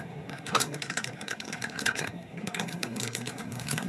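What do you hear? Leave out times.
Scattered faint clicks and ticks of a small JIS screwdriver turning out the screws of a Suzuki DR650's plastic airbox side cover, with the cover being handled, over a faint steady low hum.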